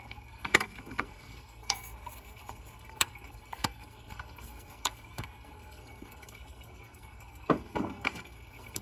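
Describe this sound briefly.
Metal pliers clicking and scraping against a hose clamp and small hose lines while a clamped tube is worked loose.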